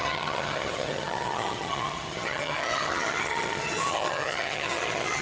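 Children's voices calling and chattering in an indoor swimming pool hall, with high rising calls about halfway through and again near the end, over a steady background wash.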